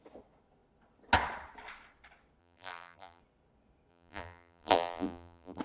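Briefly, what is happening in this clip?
Knocks and clatters of someone rummaging through storage for a part.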